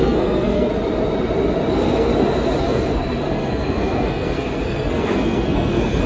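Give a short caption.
NYC Subway R160B train with Siemens propulsion accelerating out of an underground station: a loud steady rumble of wheels on rail with a propulsion whine rising in pitch and some wheel squeal. The train's sound carries on as it recedes down the tunnel.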